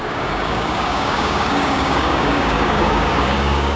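Low rumble of a motor vehicle under a steady wash of noise, the deep part swelling in the second half.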